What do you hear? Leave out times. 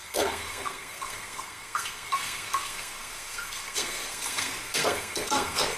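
Irregular metal clinks and scrapes of an adjustable wrench turning a new well-pump pressure switch onto its threaded pipe fitting.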